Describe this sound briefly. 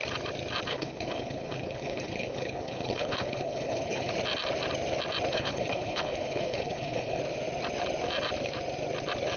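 Suzuki DR350 single-cylinder four-stroke engine running at low revs while the bike crawls along a rough trail, with scattered sharp clicks and knocks throughout.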